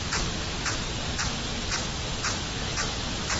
Green Ln, Malton, UK - field irrigation system ..
field irrigation system ... xlr SASS to Zoom F6 ... a Bauer SR 140 ultra sprinkler to Bauer Rainstart E irrigation system ... SASS on the ground ... the sprinkler system gradually gets pulled back to the unit so it is constantly moving ...
England, United Kingdom